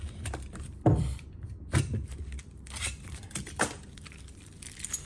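Small metal weight plates for a weighted training vest being handled, clinking and knocking together about four times, roughly a second apart, with rustling in between.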